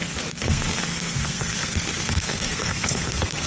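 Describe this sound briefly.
Steady rain hitting the water and the boat.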